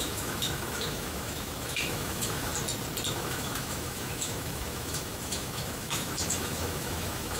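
Crackling fire: a soft, steady hiss with irregular sharp pops and crackles, the loudest about two seconds in.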